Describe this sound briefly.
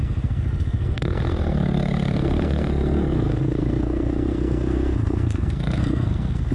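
2019 KTM 450 dirt bike's single-cylinder four-stroke engine running under changing throttle on a trail ride.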